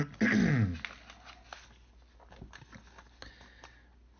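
A short spoken phrase at the start, then faint crinkling and small ticks of a thin clear plastic card sleeve being handled as a foil trading card is slid into it.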